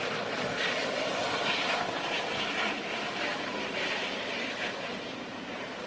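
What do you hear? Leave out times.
Helicopter rotor and engine noise as the helicopter flies away low over the water.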